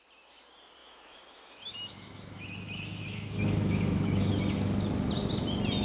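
Birds chirping, with a low steady hum that comes in about one and a half seconds in and grows louder about three and a half seconds in.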